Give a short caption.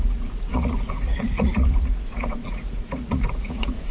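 Water sloshing around a fishing kayak with a low rumble of wind on the microphone and scattered knocks and bumps on board.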